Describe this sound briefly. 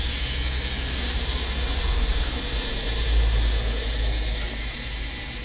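Leica M2's clockwork self-timer running with a steady whirr.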